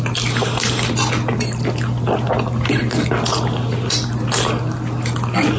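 A person chewing food with many faint, short mouth clicks and smacks, over a steady low hum.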